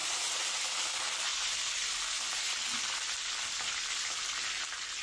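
Fresh curry leaves sizzling hard in hot oil in a kadhai with panch phoron and a dried red chilli, a steady loud frying hiss that eases slightly toward the end, while a metal spatula stirs them.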